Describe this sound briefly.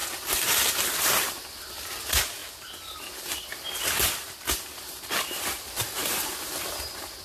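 Dry leaf litter rustling as someone handles and moves through it, broken by sharp snaps of twigs.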